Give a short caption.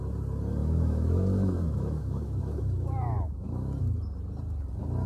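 Can-Am 1000 ATV's V-twin engine running under changing throttle while it crawls through rough woodland trail.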